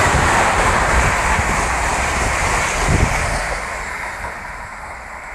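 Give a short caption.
Renfe Class 252 electric locomotive hauling a Talgo 6 train passing through the station without stopping.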